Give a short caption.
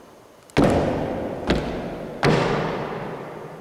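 A series of sharp bangs.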